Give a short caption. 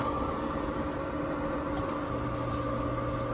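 Steady motor hum with a few held tones, as from a fan or engine running.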